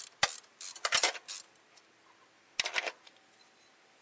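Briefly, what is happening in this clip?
Hand tools working on a small-engine flywheel: scattered metal clicks and light clanks.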